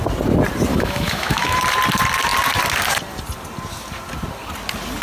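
A horse's hoofbeats thudding on turf, then a burst of crowd applause that cuts off suddenly about three seconds in.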